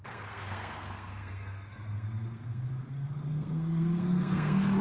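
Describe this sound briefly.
Five-cylinder cars at full throttle.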